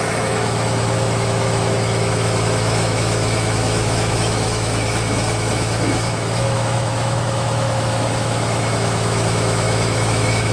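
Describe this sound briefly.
Fish-feed pellet machine running under load, pressing strands of feed out through its die, with a steady low drone.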